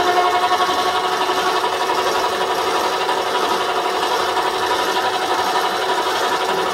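Small metal lathe running with its spindle and collet chuck spinning at speed: a steady motor and drive whine with several held tones.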